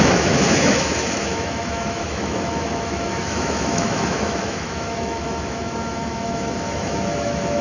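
Sea surf washing onto the shore: a steady rush of waves, swelling as a wave breaks in the first second.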